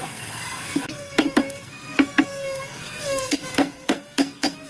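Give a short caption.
Wooden mallet knocking on a wooden table-leg frame, driving its glued joints home.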